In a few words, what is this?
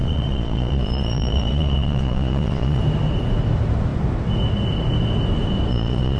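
whistle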